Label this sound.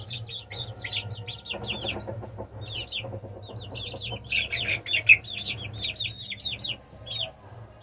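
chick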